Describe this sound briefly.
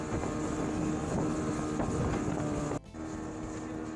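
Speedboat engine running steadily at speed, with wind buffeting the microphone.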